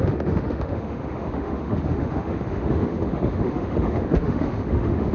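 Steady low rumble of a jet airliner's engines, with a faint high hiss joining about half a second in.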